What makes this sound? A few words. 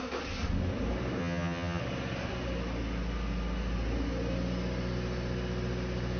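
car engine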